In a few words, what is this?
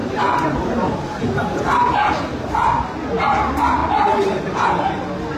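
dog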